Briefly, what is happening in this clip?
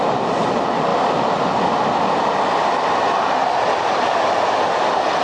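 Electric train running through a station: a steady rumble of wheels on the rails.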